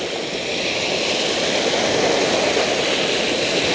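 Surf breaking and washing up the beach: a steady rush of waves and foam that swells slightly about a second in.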